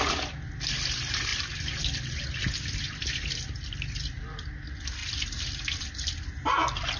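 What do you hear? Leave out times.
Water poured from a plastic dipper splashing over gutted catfish and onto a wet tiled floor as hands rinse them.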